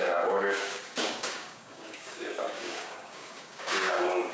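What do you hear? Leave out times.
A cardboard shipping box being opened by hand: flaps pulled open and packing pulled out.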